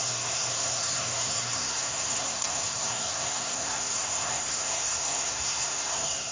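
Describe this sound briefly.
Hoover Air Steerable upright vacuum running steadily with a high motor whine, its airflow restored now that a large clog has come out.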